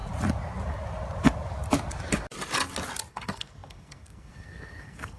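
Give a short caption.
Someone moving and handling things in woodland undergrowth: scattered clicks, knocks and twig snaps.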